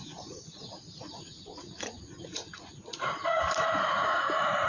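A rooster crowing once: a single long call beginning about three seconds in and trailing off at the end, with a few faint clicks before it.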